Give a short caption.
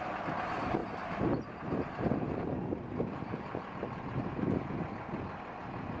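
International DT360 inline-six diesel engine of a 1989 International 1754 truck running steadily as the truck moves about.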